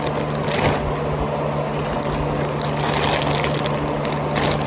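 Plastic mailer bag crinkling and rustling as it is cut and pulled open with scissors, with a few short sharp clicks and snips.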